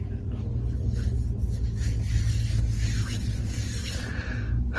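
A person breathing close to the microphone, with one sharp, louder breath about five seconds in, over a low steady hum.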